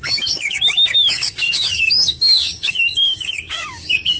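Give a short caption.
Oriental magpie-robin singing non-stop: a loud, fast torrent of varied whistles, trills and sharp clicks, running through its full repertoire of learned phrases.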